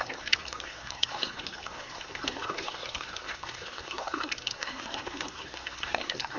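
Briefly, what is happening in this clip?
Brook water trickling and gurgling beneath a sheet of ice, with a dense patter of small clicks and pops as bubbles form under the ice.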